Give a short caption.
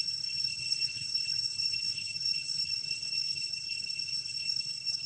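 Steady, high-pitched drone of an insect chorus, unbroken throughout, over a low rumble.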